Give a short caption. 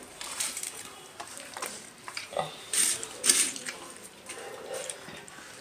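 Wet chewing and mouth sounds of someone eating rice and fish by hand, with fingers working the rice on a steel plate.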